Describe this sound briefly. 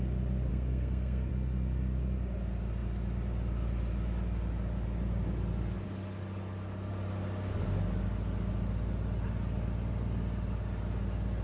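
Patrol boat's engines running hard at speed, a loud steady drone with rushing water around the hull.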